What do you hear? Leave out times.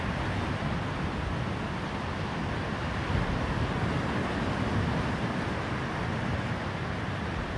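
Surf washing onto a sandy beach.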